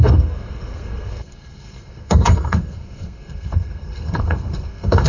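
Metal clicks and knocks from a spanner and brass pipe fittings being handled: a few separate knocks, the loudest near the end.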